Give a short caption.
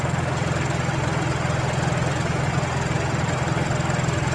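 Toyota Corolla's 2E four-cylinder engine idling steadily.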